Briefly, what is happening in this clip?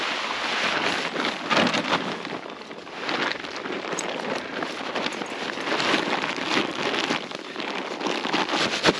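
Nylon tent fabric rustling and crinkling as it is handled, folded and rolled up by hand.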